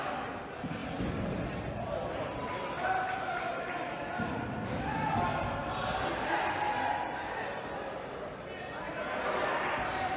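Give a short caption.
Untranscribed voices talking in a large, echoing gym, with dodgeballs bouncing on the hard court floor now and then.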